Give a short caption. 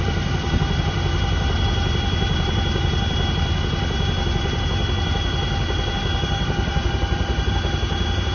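Steady turbine engine noise with a thin whine.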